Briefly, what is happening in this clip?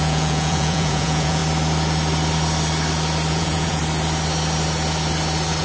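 TimberKing 2000 bandsaw sawmill running steadily with a low engine hum as its saw head travels along an eastern red cedar log, cutting a slab.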